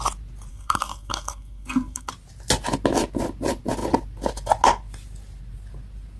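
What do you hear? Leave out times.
Glitter slime being squished by hand and pulled out of plastic jars. It makes sticky crackling and squelching clicks that come in irregular spells with short pauses between.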